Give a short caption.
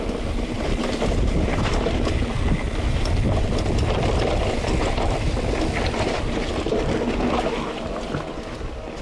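Wind buffeting the microphone of a mountain bike rider's camera at speed, mixed with tyre noise and the clatter of the bike over a wet, muddy trail.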